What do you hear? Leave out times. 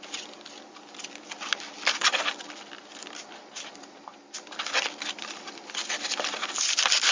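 Plastic toy packaging crinkling and tearing as it is handled and opened by hand, in irregular bursts.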